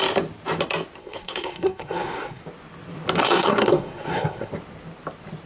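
Socket ratchet clicking in short bursts as it cranks the forcing screw of a gear puller pulling a gear off a Model T Ford transmission drum, with the loudest run of clicks about three seconds in.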